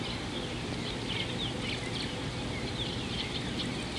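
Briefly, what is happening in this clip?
Many birds chirping and calling over a steady outdoor background.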